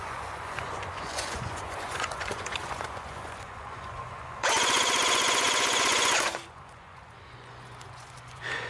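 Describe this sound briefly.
Airsoft electric rifle firing full-auto bursts, each a buzzing rattle.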